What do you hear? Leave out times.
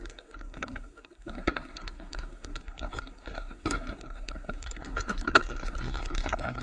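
Bicycle rattling over a rough forest trail, with dense clatter from the frame and chain as the tyres run over dirt, roots and stones.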